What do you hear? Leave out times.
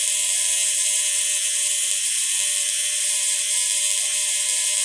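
Tattoo machine running steadily with an even, high-pitched buzz as its needle packs black ink into skin.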